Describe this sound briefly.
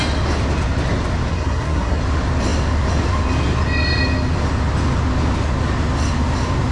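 Freight train of tank cars rolling across an elevated steel trestle: a steady, loud low rumble with scattered clicks from the wheels.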